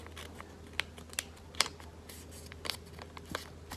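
Origami paper being handled and folded between the fingers: a scatter of short paper crinkles and crisp taps as the folds are creased.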